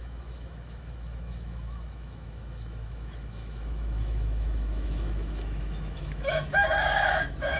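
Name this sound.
rooster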